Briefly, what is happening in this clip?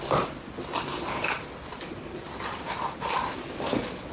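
Metal spoon clinking and scraping against a ceramic bowl while stirring cornflour, flour and water into a smooth batter paste, in irregular taps.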